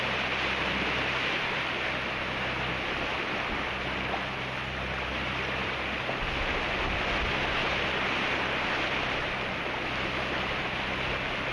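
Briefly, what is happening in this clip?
Bow wave and water rushing and hissing along the hull of a Tayana 55 sailboat under way, with wind buffeting the microphone. A low steady hum runs underneath.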